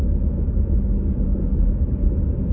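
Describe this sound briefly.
Steady low engine and road rumble of a car driving along a paved road, heard from inside the cabin.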